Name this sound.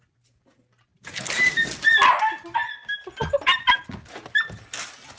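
dog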